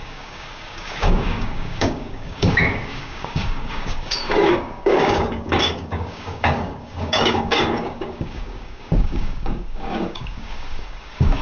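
Irregular knocks, clatter and rubbing of wooden things being handled.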